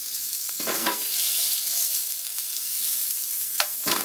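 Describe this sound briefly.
Butter melting and sizzling in a nonstick frying pan.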